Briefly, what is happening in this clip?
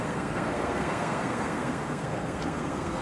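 City street traffic with a CLRV streetcar approaching and passing close by.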